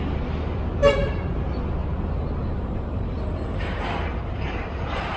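Steady rumble of truck and motorbike traffic, with one short vehicle horn toot about a second in. Passing vehicles swell and fade near the end.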